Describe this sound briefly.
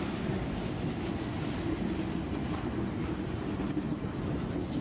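Amtrak Superliner bilevel passenger cars rolling past close by, their steel wheels running on the rails in a steady, unbroken noise.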